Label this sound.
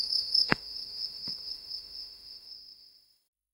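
cricket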